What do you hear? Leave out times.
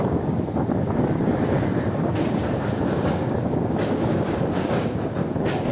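Running noise of an express train's passenger coach heard from its open doorway: a steady rush of wheels on rails and air, with rapid clattering clicks over the track in the first part.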